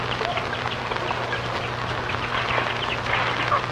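Chickens clucking, many short calls scattered throughout, over the steady hiss and low hum of an old film soundtrack.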